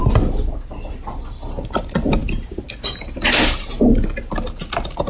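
Computer keyboard keys tapped in faint, irregular clicks, with a louder flurry about three seconds in.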